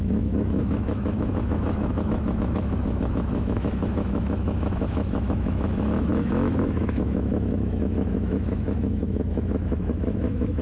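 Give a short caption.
Can-Am ATV engine running steadily while riding.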